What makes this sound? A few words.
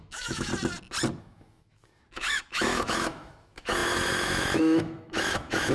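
impact driver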